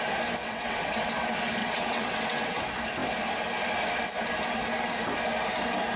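Moving train heard through the open chute of its toilet: a loud, steady noise of wheels running on the rails, with a constant hum and scattered clicks and rattles.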